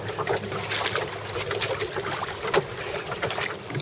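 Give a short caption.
Choppy seawater splashing and slapping irregularly against the wooden hull of a rowed Hankins lifeguard boat, with wind buffeting the microphone.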